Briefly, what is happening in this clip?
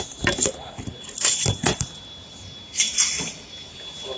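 Handling noise from the recording phone and gear being set up on a shooting bench.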